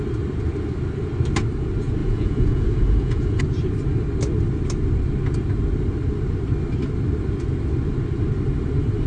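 Cockpit noise of a Boeing 747 on approach: a deep, steady rumble of airflow and engines, with a few sharp clicks scattered through the first half.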